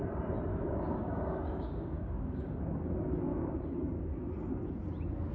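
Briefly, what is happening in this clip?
Steady low outdoor rumble with short, faint, high bird chirps scattered through it.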